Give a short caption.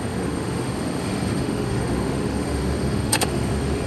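Electric overhead travelling crane hoist running as it raises, a steady low mechanical rumble.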